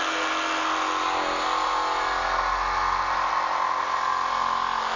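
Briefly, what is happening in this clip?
Flex 24V cordless jigsaw in A mode cutting a curve through a softwood pine board, the motor running steadily with its pitch shifting as the blade loads.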